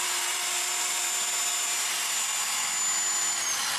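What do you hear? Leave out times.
Electric drill with a half-inch masonry bit running steadily as it starts boring into a concrete wall.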